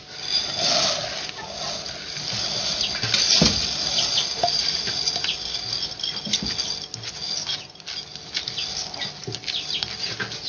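Washed rice pouring from a plate into a pot of hot butter, oil and fried spices: the grains patter into the pot and sizzle in the fat as a stream of many small ticks.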